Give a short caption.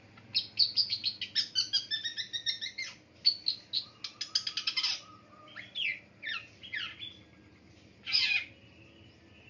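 Long-tailed shrike singing.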